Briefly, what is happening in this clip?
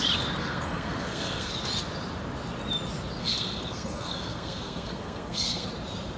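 Birds chirping.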